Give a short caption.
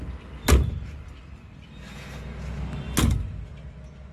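Metal canopy doors of a Kirloskar 125 kVA silent generator set being pushed shut.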